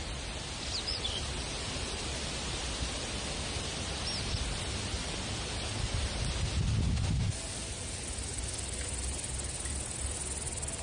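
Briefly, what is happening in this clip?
Summer woodland ambience: a steady high hiss with short bird chirps scattered through it and a low wind rumble on the microphone.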